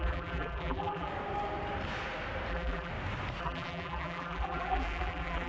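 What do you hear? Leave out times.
Ice hockey play in an arena: a steady hiss of skates on ice and crowd noise, broken by a few sharp clacks of sticks and puck, with distant shouts from players or spectators.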